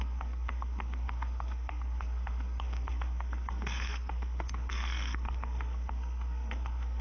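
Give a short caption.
Hoofbeats of a gaited bay mare on a paved road.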